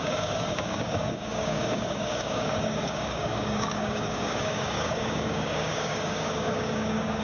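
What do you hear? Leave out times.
The 74-hp Kubota diesel of a Bobcat T650 compact track loader running steadily at working throttle while the machine drives and turns on rubber tracks. A steady whine sits over the engine note.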